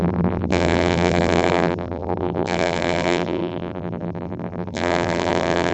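Compressed air hissing in sharp on-off bursts from pneumatic equipment on a factory assembly line, over steady factory background noise. There are three bursts of about a second each, and the third is still going at the end.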